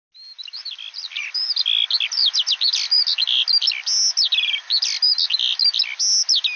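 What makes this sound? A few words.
bird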